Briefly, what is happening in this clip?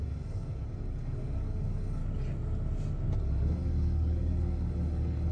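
Heavy truck's diesel engine running steadily, heard from inside the cab as it rolls slowly.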